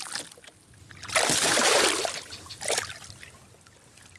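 Small northern pike thrashing at the surface beside a kayak while held on the line: a burst of splashing about a second in, a shorter splash a little later, then quieter water sounds.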